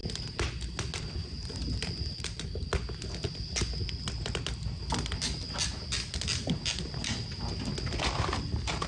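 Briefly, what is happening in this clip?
Wood fire crackling: burning logs giving irregular sharp pops and snaps over a steady low bed of noise.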